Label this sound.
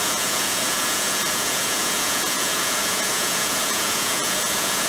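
sandblaster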